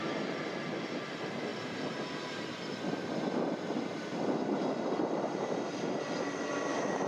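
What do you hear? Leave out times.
Airbus A300-600R freighter's Pratt & Whitney PW4158 turbofans running during the landing roll, a steady jet noise with several high whining tones that slowly drift lower.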